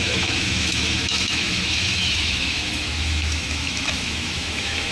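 Biryani masala with potatoes sizzling in a metal pot on the stove while a spoon stirs and scoops it. A few sharp clicks of the spoon against the pot come around a second in.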